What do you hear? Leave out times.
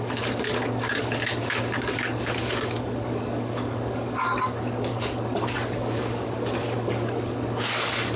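Kitchen handling sounds: rustling and scattered clicks and taps as a stick of butter is unwrapped and put into a stand mixer's steel bowl and hands work at the mixer.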